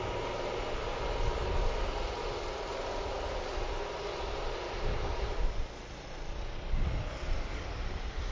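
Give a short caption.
Street traffic ambience.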